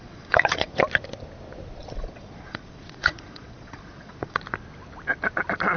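Small lake-water splashes and drips against a waterproof camera held at the surface, heard as scattered sharp clicks, the loudest about three seconds in, with a quick run of ticks near the end.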